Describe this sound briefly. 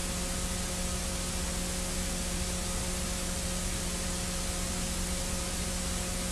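Steady hiss with a low electrical hum and no other sound: the background noise of an old film transfer.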